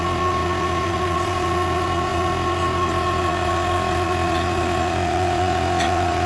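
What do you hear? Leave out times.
Auto Crane service crane on a truck body running, a steady whine of several constant tones as its hoist lowers the hook.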